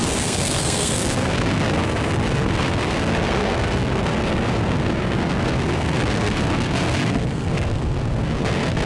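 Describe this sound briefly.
Wind buffeting the microphone of a moving motorbike, a loud, steady rush with the ride's road noise underneath.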